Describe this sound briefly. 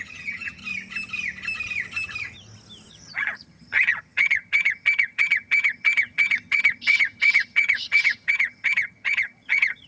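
Grey francolins calling.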